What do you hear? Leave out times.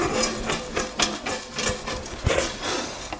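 Japanese paring chisel pushed by hand through hinoki cypress, faintly scraping as it shaves thin curls off the joint surface in a run of short strokes.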